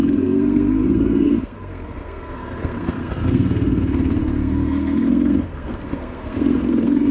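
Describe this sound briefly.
Dirt bike engine on a trail ride.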